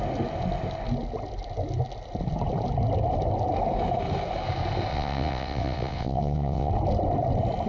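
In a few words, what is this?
scuba regulator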